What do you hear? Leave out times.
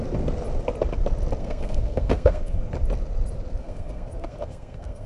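Longboard wheels rolling over concrete pavement with a steady rumble, and sharp clacks at irregular moments as the wheels cross joints and cracks in the path.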